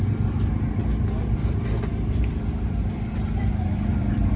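Steady low drone of a running engine, holding a constant pitch with no revving.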